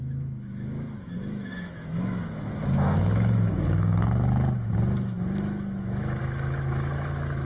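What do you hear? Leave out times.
Cross-country rally cars at speed on a dirt track, one after another: an engine note rises and falls as the first car goes by.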